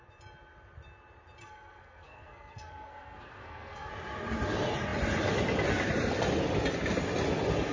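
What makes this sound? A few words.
train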